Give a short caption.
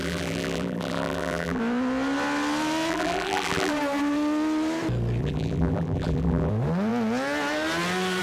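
Racing motorcycle engines at high revs, one bike after another in short clips, among them a Honda 600 and a small Tesi 190 pit bike. The pitch climbs with the throttle through each gear and drops on the downshifts.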